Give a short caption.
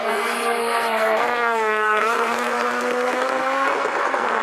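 Racing car engines under hard acceleration, one car after another. Each engine revs up through the gears, climbing in pitch and dropping sharply at every upshift.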